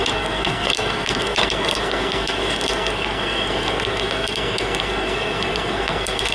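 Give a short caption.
Irregular small clicks and taps of hands handling plastic parts and cables on a 3D printer, in scattered clusters, over a steady low hum.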